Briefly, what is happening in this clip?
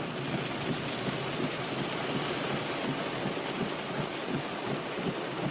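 Heavy rain falling on a car's roof and windshield, heard from inside the car.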